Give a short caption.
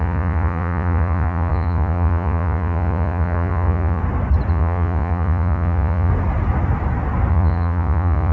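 Steady low outdoor rumble.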